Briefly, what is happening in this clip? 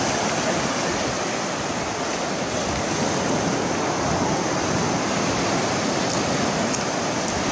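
Ocean surf breaking and washing up a sandy beach, a steady rush of waves.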